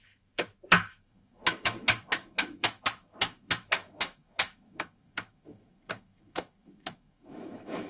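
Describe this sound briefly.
Small metal magnetic balls clicking sharply as they snap onto one another, in irregular single clicks.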